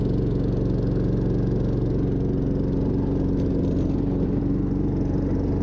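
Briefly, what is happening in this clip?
Small Briggs & Stratton single-cylinder engine of a new walk-behind lawn mower running steadily at constant speed on its very first run.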